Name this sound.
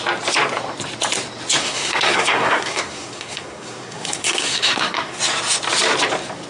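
paper pages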